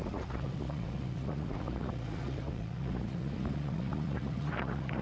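Yamaha XSR155's 155 cc single-cylinder engine running at a steady speed under way, heard from on the bike, with wind buffeting the microphone. The wind noise picks up near the end.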